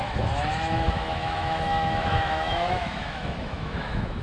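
A cow mooing: one long drawn-out moo, rising at the start and falling away at the end, lasting about two and a half seconds, over a low, uneven rumble.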